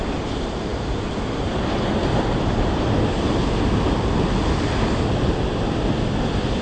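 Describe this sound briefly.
Ocean surf washing steadily onto the beach, with wind rumbling on the microphone.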